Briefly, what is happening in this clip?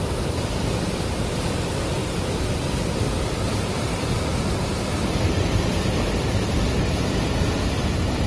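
Whitewater rushing over and between boulders in a river cascade, a loud, steady rush of water that doesn't change.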